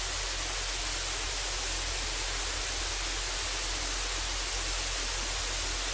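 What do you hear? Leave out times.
Loud, steady hiss of static-like noise, even and unchanging, with a low hum underneath.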